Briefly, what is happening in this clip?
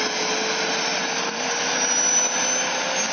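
Model jet's tuned P180 gas turbine running on the ground: a loud, steady rush with a high whine.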